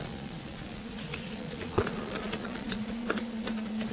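Scattered light clicks and taps at a computer keyboard, a few in a row at irregular times, over a faint low steady hum.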